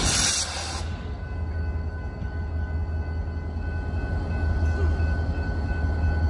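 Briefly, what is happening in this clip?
Diesel switching locomotive working a yard, its engine giving a steady low rumble.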